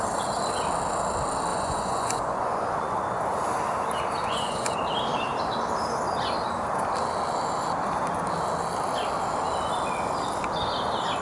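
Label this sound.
bird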